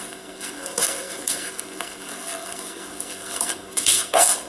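A spoon stirring a thick chocolate batter in a stainless steel pan: faint scraping, a few sharp taps of the spoon against the pan, and a couple of louder scrapes near the end.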